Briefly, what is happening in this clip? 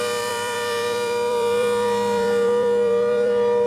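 ACA Hurricane 130 MKII outdoor warning siren with a rotating horn.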